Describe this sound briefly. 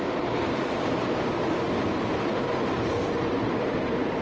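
An E500-series electric locomotive and a long rake of push-pull passenger coaches rolling slowly past at close range.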